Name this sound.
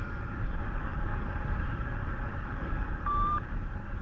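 variometer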